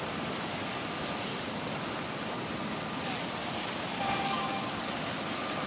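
Steady rush of a river in heavy flow: water pouring over a dam spillway and churning through rapids, running high and fast.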